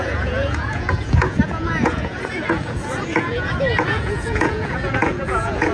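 Sharp knocks repeating steadily about every half second to second, like chopping, over scattered voices of a crowd.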